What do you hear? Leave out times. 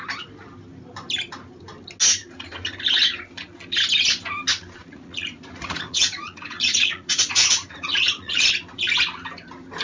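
Budgerigars chattering and warbling in a dense, unbroken run of rapid chirps and harsh squawks: breeding-season budgie calls of the kind played to stimulate hens to lay.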